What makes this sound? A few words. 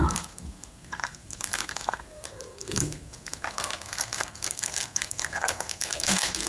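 cellophane wrap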